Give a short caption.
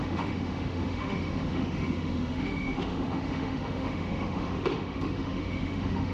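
Diesel engine of a crawler excavator running steadily.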